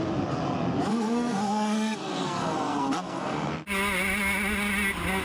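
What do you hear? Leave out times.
Two-stroke motocross bikes revving hard and shifting on a dirt track, the engine pitch climbing and dropping, in several short clips cut together.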